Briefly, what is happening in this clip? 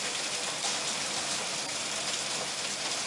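Heavy rain and hail coming down hard: a steady hiss of rain with many sharp ticks of hailstones striking.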